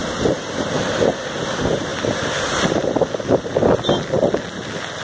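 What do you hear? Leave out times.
Cyclone wind buffeting the microphone of a moving two-wheeler, in gusts, over the hiss of wet road and rain.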